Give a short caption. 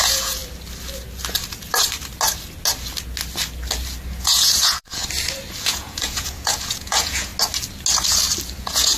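Metal spoon scraping and clinking against a steel bowl while mashing and mixing boiled potato with spices: irregular sharp clinks with a few longer scrapes.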